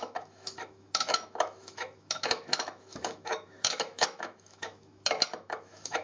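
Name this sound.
bearing race puller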